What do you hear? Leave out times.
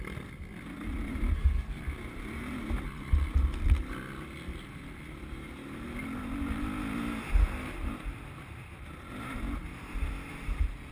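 A motocross bike's engine heard close up from on board, revving up and falling back again and again as it is ridden round a dirt track. Wind buffets the microphone, with knocks from the bumps.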